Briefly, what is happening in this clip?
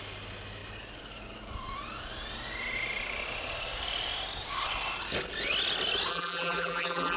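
Whine of a Traxxas Stampede 4x4 RC truck's Turnigy 3665 brushless motor on a 3S LiPo. It rises and falls in pitch over and over as the truck speeds up and slows, with a couple of sharp knocks.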